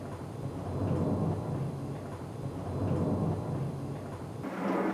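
Thunder rumbling, swelling and fading about every two seconds; a brighter, sharper thunderclap comes in about four seconds in.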